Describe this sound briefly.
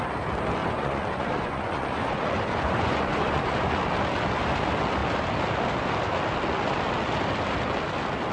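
Motorboat under way: a steady rush of engine, water and wind noise.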